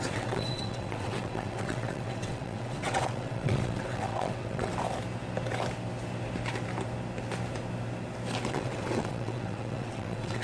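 Plastic spatula spreading grout over broken mirror pieces: faint, scattered scrapes and clicks of the blade on the glass, the loudest about three and a half seconds in, over a steady low hum.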